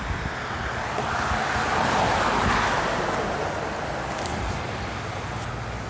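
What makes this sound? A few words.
wind noise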